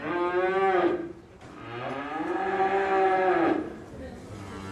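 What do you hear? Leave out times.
Cattle mooing: two loud, drawn-out calls.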